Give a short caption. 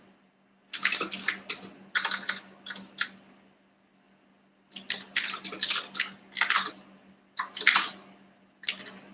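Typing on a computer keyboard.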